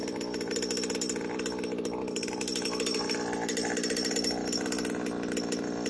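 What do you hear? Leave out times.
Small gasoline two-stroke engine of a large-scale RC dragster idling steadily.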